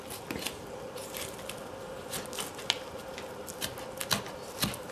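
Thin, long-bladed knife cutting moose meat away from the bone around the hip joint: scattered small clicks, scrapes and rustles at irregular moments over a faint steady hum.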